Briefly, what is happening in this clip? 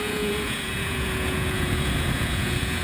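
Sport motorcycle engine pulling hard, heard from the bike itself with heavy wind rush.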